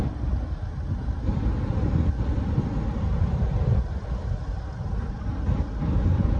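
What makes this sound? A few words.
wind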